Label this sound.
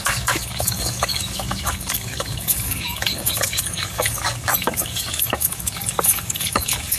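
frying oil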